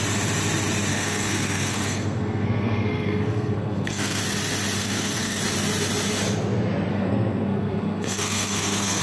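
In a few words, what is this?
laser welder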